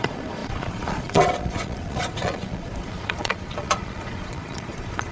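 Wood fire crackling, with sharp irregular pops from the burning logs and embers. A little under one and a half seconds in comes one loud metallic clank with a brief ring, from the steel frying pan on the fire.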